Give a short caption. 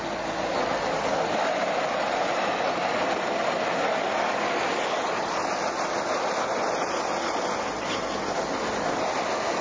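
Cars driving slowly past, a steady mix of engine and road noise.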